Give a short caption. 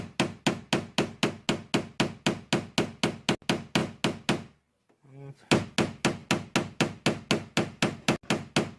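A small hammer tapping a PDR tap-down punch against a car door panel.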